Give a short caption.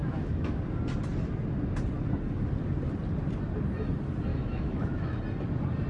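Steady rushing air-conditioning noise inside the cabin of an Airbus A350 during boarding.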